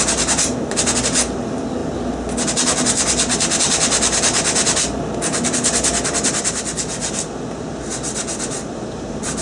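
A 220-grit sanding block rubbed quickly back and forth over a small dried handmade pendant, about six strokes a second, in several runs with short pauses between; the longest runs fall in the middle.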